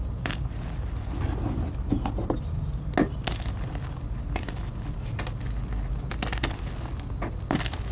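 Blocks of dyed gym chalk crushed and crumbled by hand: irregular crunches and crackles of breaking chalk, with two sharper snaps about two and a half and seven and a half seconds in.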